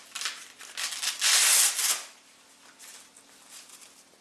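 Hook-and-loop (Velcro) fastening of a blood pressure cuff ripping open as the cuff is taken off the arm. Short crackly rips come first, then one loud tearing rip about one and a half seconds in, followed by faint rustling of the cuff fabric.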